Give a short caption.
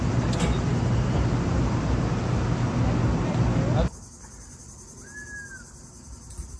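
Wind rushing over an action camera's microphone, with a low rumble underneath.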